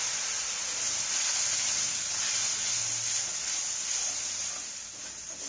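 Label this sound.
sizzling oil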